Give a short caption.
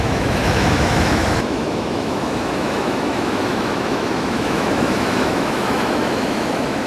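Sea surf washing on the shore, with wind buffeting the microphone.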